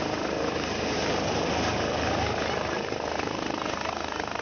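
Helicopter with a shrouded fenestron tail rotor hovering low and settling onto a helipad: loud, steady rotor beat and turbine noise.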